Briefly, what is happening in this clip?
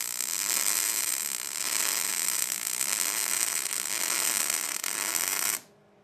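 MIG welder running a continuous bead on a steel hitch receiver tube.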